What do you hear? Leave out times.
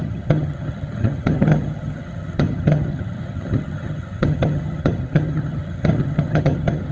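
Aerial firework shells bursting in a rapid, irregular series of bangs.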